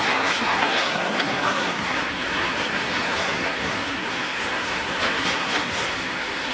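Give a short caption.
Coal train passing.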